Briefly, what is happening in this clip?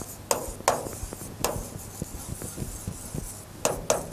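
Chalk writing on a green chalkboard: a run of short scratching strokes and taps.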